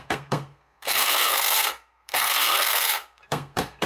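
Continental electric blade coffee grinder grinding dark espresso beans in pulses: three quick taps, two runs of about a second each, then three more quick taps. Each longer run carries a rising motor whine as it spins up.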